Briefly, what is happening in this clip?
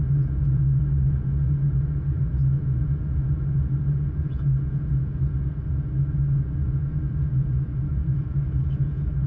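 Steady low rumble with a constant deep hum inside a Boeing 777-200's flight deck on final approach.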